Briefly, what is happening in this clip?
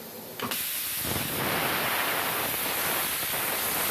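Multipro Cut 120 air plasma cutter cutting through 1 cm steel plate: the arc and compressed air make a loud, steady hiss.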